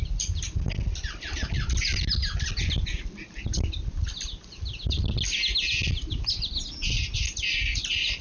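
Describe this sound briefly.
Small birds chirping and singing in many short, quick notes.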